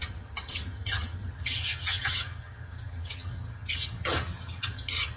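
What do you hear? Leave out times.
Scissors snipping through paper in runs of small quick clicks, with paper rustling as it is handled. A low hum comes and goes underneath.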